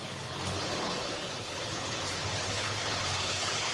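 A pan of thick potato curry gravy simmering on an induction cooktop, giving a steady, even rumbling noise.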